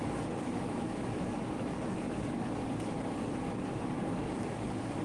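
Steady machine hum with a constant mid-pitched tone over a low rumble, like a running air conditioner or fan.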